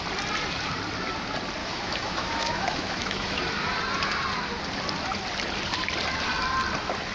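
Shallow seawater lapping and washing among shoreline rocks, a steady wash of water noise, with faint distant voices now and then.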